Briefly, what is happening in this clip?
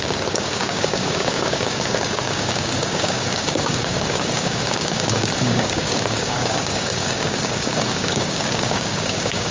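Steady rain pattering on a plastic tarp shelter overhead: an even hiss with many sharp individual drop taps scattered through it.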